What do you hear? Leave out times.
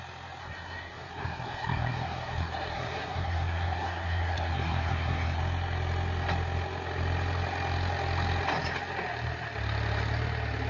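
Farm tractor's diesel engine running loudly, the tractor working up close with its front-loader bucket lowered to the ground.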